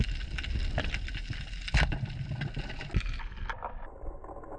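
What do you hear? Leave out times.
Water sloshing and gurgling around a diver's action camera.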